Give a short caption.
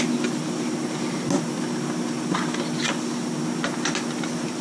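Plastic LEGO bricks clicking as they are handled and pressed together, in an irregular run of sharp clicks with a few louder snaps. A steady low hum runs underneath.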